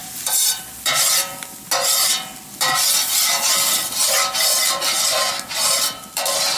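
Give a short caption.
Water sprayed from a hose nozzle onto a hot steel griddle, hissing and sizzling into steam. It starts as one long hiss.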